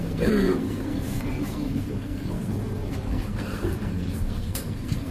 first performance of the cologne based filmhaus choir conducted by guido preuss - recording 02
soundmap nrw - social ambiences and topographic field recordings
Nordrhein-Westfalen, Deutschland, European Union